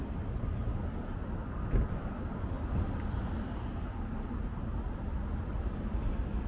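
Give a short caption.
Outdoor street ambience: a steady low rumble of wind on the microphone mixed with distant road traffic.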